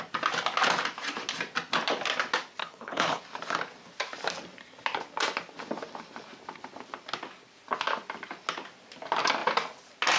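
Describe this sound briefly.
A paper flour bag crinkling and rustling as it is torn open and tipped, with flour poured out of it into an enamel bowl of batter.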